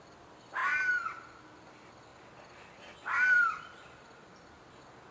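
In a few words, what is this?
animal call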